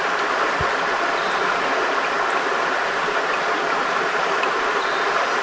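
Steady rushing of a small forest creek flowing over rocks.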